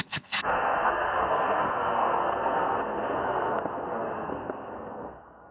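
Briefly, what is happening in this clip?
E-class model rocket motor firing.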